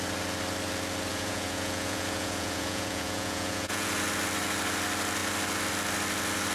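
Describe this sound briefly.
Petrol-engine inflator fan running steadily, blowing cold air into a hot air balloon envelope during cold inflation.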